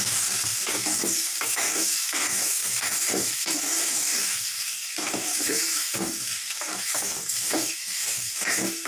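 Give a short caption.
Chopped raw mango and onion tempering sizzling in hot oil in a clay pot, with a spoon knocking and scraping against the pot as it is stirred.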